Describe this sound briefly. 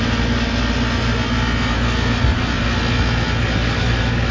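A steady low hum with an even hiss of room noise, unchanging throughout.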